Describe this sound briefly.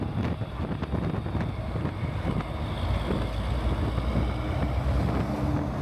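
Heavy diesel trucks going by on a highway, engines and tyres running close by.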